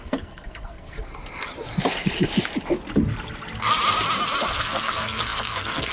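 Wind and sea water washing around a small boat at open sea. A few faint knocks and brief sounds come first, then a steady hiss starts suddenly about three and a half seconds in.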